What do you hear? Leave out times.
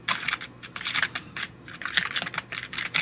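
Small plastic spoon stirring gummy-candy mix in a plastic mould-tray compartment: a fast run of light clicks and scrapes as the spoon knocks the tray floor and catches on the numbers moulded into the bottom.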